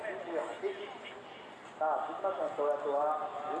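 A public-address announcer speaking over the stadium loudspeakers, reading out a field-event result, with a pause of about a second near the middle.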